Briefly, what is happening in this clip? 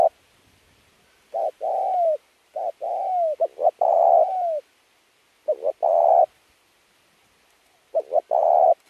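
Spotted dove cooing: about five short phrases of low coo notes, several of them ending in a drawn-out note that falls in pitch.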